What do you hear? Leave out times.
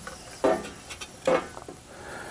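Sheet-metal instrument chassis and case being handled: scattered light metallic clicks and knocks with soft rubbing as the panel and its wires are moved.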